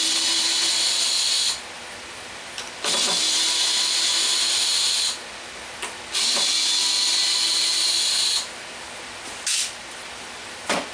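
Compact cordless drill/driver running into the wooden strips of a board, three runs of about two seconds each at a steady pitch with short pauses between, then two brief short sounds near the end.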